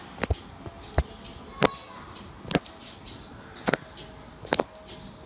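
A series of about eight sharp, short clicks at uneven intervals, roughly one every half second to a second, over a quiet background.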